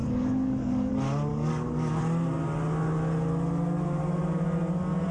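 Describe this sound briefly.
Four-cylinder race car engine heard from inside the cockpit at race pace, its revs climbing and dropping again and again as the driver gets on and off the throttle.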